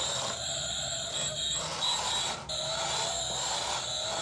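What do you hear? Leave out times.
Small DC gear motors of a homemade RC truck whining as it drives and turns, with short breaks as the motors stop and start.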